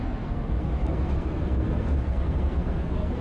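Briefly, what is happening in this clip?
Busy street ambience of an open-air market: a crowd murmuring and traffic running.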